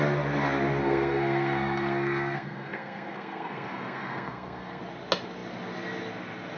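A steady motor hum with several pitched tones, loudest at first and dropping off sharply about two and a half seconds in before carrying on more faintly. A single sharp click comes about five and a half seconds in.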